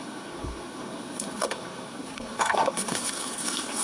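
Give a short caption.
Fabric and small sewing tools being handled on a worktable: scattered sharp clicks and taps.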